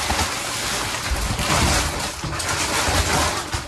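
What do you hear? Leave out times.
Plastic wrapping crinkling and rustling in uneven swells as a wrapped, compressed foam mattress is unfolded and pushed flat onto a bed.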